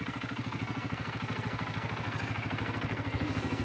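Rental quad bike (ATV) engine idling steadily, with an even, rapid pulsing beat.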